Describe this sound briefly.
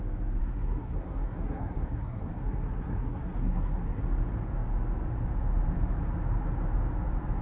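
Car driving on a road, heard from inside the cabin: a steady low road rumble with the air conditioning blowing, growing gradually louder.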